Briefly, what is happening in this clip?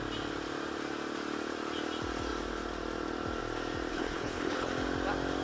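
Honda C70 motorcycle with a modified 120cc racing engine running under way, its note rising slowly as it pulls.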